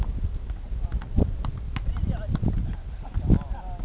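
Players' short shouts and calls during a football kickabout, with a few sharp thuds of the ball being kicked over a steady low rumble, likely wind on the microphone.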